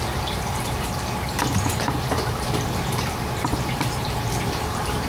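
Water dripping from rain-soaked trees and leaves after an overnight rain: scattered irregular drips, the loudest about one and a half seconds in and again near the end, over a faint steady background.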